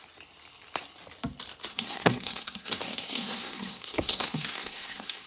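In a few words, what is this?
packaging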